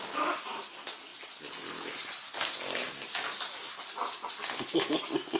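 Three-week-old French bulldog puppies making short, small vocal sounds on and off, loudest in a quick run of calls about five seconds in.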